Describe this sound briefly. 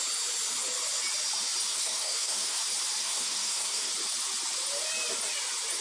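Steady high hiss of outdoor background noise.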